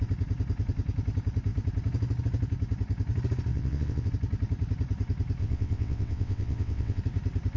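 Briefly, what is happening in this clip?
ATV engine idling with a steady, even throb, the machine standing still.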